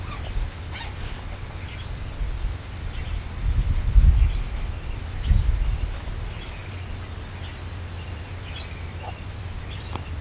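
Scattered faint bird chirps over a low background rumble that swells twice, about three and a half and five and a half seconds in.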